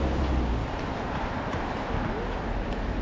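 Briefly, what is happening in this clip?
Road traffic.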